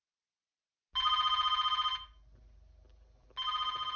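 Telephone ringing twice, each ring about a second long with a fast warble, the first starting about a second in and the second near the end.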